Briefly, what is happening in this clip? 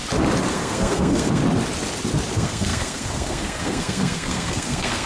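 Thunderstorm.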